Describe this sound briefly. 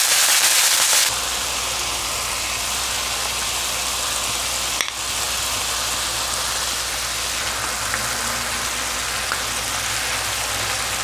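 Chopped shallots, garlic and chilies sizzling in a non-stick frying pan.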